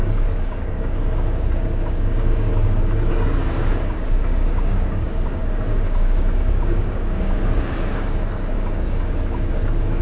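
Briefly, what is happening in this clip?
Volvo FH truck's diesel engine running at low revs during slow manoeuvring, heard inside the cab, with a few brief hisses of the air brakes.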